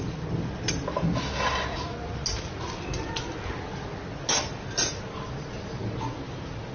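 Metal tongs clinking and tapping against a nonstick pan several times, with the two sharpest knocks coming a little over halfway through.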